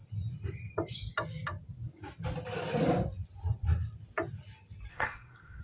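Light clicks and knocks of a motorcycle's front brake caliper and its mounting bolts being handled and fitted against the fork leg, with a short scraping rub near the middle and the sharpest click about five seconds in.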